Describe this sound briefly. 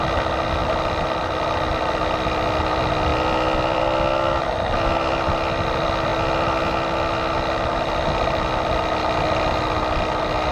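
Small motorized-bicycle engine running steadily at cruising speed, heard close up from the bike it powers, with wind noise on the microphone.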